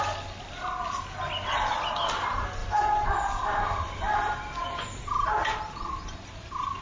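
Birds calling and chattering, many short overlapping calls, over a steady low rumble from riding a bicycle. A single sharp click about five and a half seconds in.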